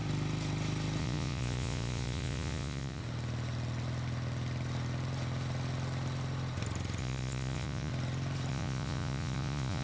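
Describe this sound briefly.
Kawasaki W800 Street's air-cooled parallel-twin engine running under way. Its note steps up and down in pitch several times as the bike shifts gears and rolls on and off the throttle, over a steady rush of air and road noise.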